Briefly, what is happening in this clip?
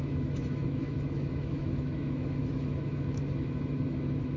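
Boeing 737-800 cabin noise during taxi, heard from a window seat over the wing: the steady rumble of the CFM56-7B engines at taxi power.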